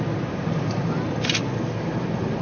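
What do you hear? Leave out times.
Steady low hum of a slowly moving vehicle, heard from inside the cabin.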